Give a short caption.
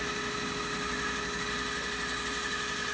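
Bandsaw running steadily while resawing a thick block of old oak beam. The blade's cutting whine shifts in pitch and strength as the wood is fed through.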